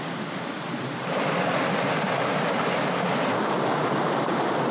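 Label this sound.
stream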